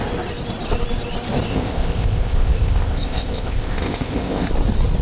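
Semi-automatic sanitary pad making machine running, its rollers and chain drives turning with a continuous mechanical rattle and clatter.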